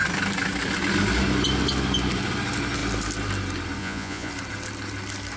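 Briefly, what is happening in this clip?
Modified GAZ-69 4x4's engine revving as it drives over rough off-road ground.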